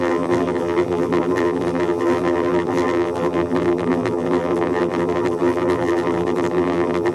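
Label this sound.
drill press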